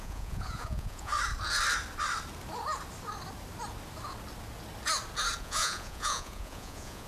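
American crows calling: three calls about a second in, a few fainter ones after, then a quicker run of four calls past the middle. A low wind rumble on the microphone runs underneath.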